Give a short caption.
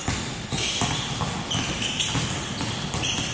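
Many basketballs dribbled at once on a hardwood gym floor, a dense, continuous patter of overlapping bounces echoing in a large hall, with short high squeaks here and there.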